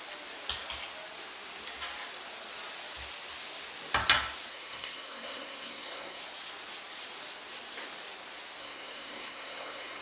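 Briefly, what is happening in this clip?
Shredded cabbage and vegetables stir-frying in a pan over a gas flame.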